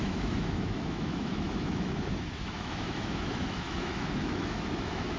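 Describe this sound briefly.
Waterfall pouring into a rocky plunge pool: a loud, steady rushing of falling, churning water.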